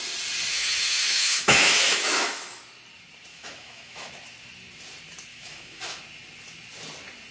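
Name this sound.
injection machine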